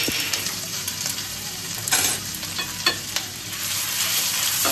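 Chopped garlic and ginger sizzling in hot oil in a nonstick wok while being stirred with a silicone spatula, with a few short scrapes and taps against the pan, the loudest about two seconds in.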